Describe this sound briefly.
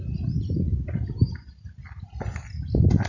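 Uneven low rumble of wind buffeting a phone microphone outdoors.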